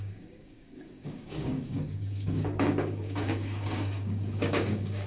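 Sheet-metal desktop PC tower being laid on its side on a wooden table and its steel side panel handled, a series of knocks and metallic clatter.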